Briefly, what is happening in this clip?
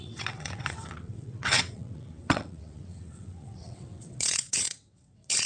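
Steel tailstock parts, a threaded screw, its cast housing and a handwheel, handled and knocked together.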